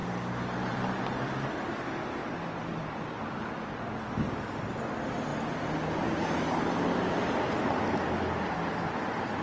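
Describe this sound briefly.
Steady city road traffic at a street crossing: cars and buses driving past with a continuous engine hum and tyre noise.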